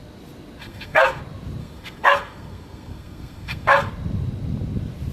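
Keeshond barking three times: short single barks about a second apart, the third after a longer pause.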